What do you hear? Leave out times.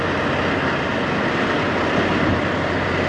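Peterbilt semi truck's diesel engine running steadily with a low hum as the truck pulls slowly through the lot.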